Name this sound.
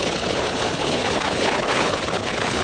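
wind noise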